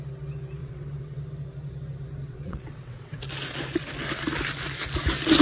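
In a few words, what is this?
phone handling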